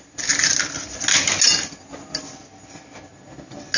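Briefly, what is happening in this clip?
Metal fork beating raw eggs on a china plate.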